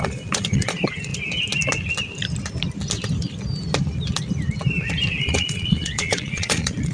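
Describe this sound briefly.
Brushwood campfire of dry twigs and branches burning, crackling and popping with frequent sharp snaps, over a low steady rush of flame. Birds sing short chirping phrases in the background throughout.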